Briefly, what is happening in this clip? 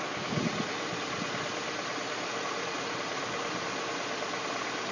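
2000 Honda Accord's 2.3-litre four-cylinder engine idling steadily.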